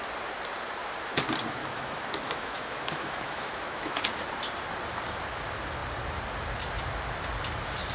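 Scattered sharp metallic clicks and clinks of saxophones being handled and readied, with a steady low rumble that grows louder about five and a half seconds in.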